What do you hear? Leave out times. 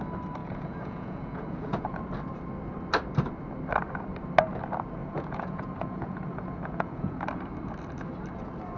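Steady low cabin hum inside a Boeing 747-400 airliner, with scattered clicks and knocks as passengers move about the aisle and handle seats and overhead bins.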